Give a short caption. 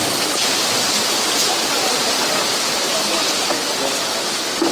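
Steady rushing noise of wind.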